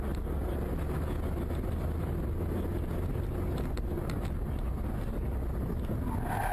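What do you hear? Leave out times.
Car on the move: a loud, steady low rumble of engine and road noise.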